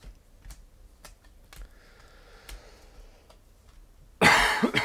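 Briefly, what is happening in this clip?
Soft, scattered clicks of stiff trading cards being slid one by one off a stack in the hands.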